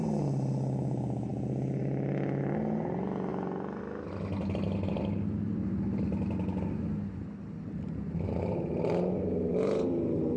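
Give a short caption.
Mercury Grand Marquis 4.6-litre V8 exhaust, heard from behind the car, revving up and down as it drives off-road, with steady stretches between.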